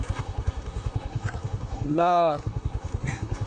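Motorcycle engine running at low revs, a steady, evenly paced low pulsing. A short call from a voice cuts in about one and a half seconds in.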